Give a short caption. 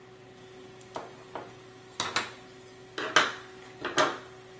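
Small Phillips screwdriver tightening M2 screws through a plastic panel into their nuts: scattered light scrapes and clicks, with knocks of hard plastic parts being handled, over a faint steady hum.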